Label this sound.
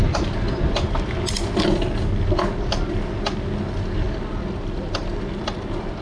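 bicycle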